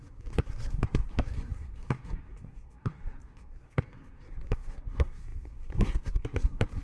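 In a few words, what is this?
basketball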